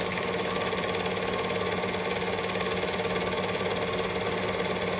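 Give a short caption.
Cine film projector running: a steady mechanical clatter from the film-advance mechanism over a low motor hum.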